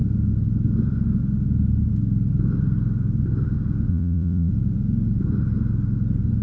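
Steady low background hum with no gunshots.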